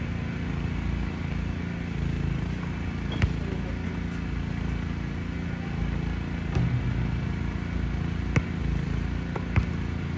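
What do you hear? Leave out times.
Basketballs bouncing on an outdoor hard court.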